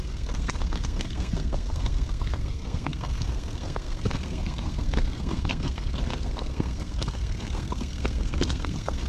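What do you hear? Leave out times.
Vehicle rolling along a gravel trackside path, its tyres crunching and popping on loose stones over a steady low rumble.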